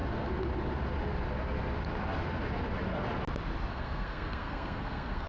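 Steady low rumble of a train running, heard from inside the carriage, with one sharp click about three and a half seconds in and an instant where the sound cuts out near the end.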